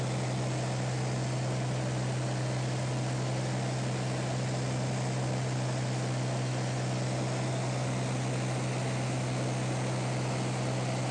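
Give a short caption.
Seaplane's propeller engine running steadily in flight, heard from inside the cabin: a loud, unchanging low hum under a broad rushing hiss.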